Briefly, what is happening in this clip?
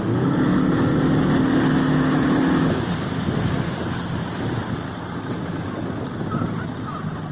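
Johnson V4 two-stroke outboard running at speed with the rush of the boat's wake.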